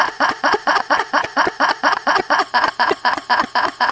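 A man laughing hard in quick, even, high-pitched pulses, about six a second.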